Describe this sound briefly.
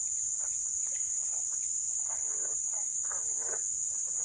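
A steady, high-pitched insect chorus of crickets or katydids.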